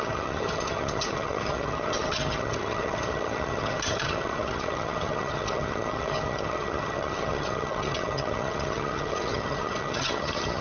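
Scattered light clicks and knocks as a Dell Latitude D630 laptop's motherboard is worked loose from its metal chassis by hand, with a cluster of louder clatter near the end, over a steady faint hiss.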